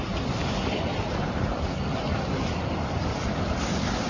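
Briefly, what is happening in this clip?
Motorboat running past at speed through choppy water, its engine noise mixed with the rush of spray and waves from the hull, under steady wind buffeting the microphone.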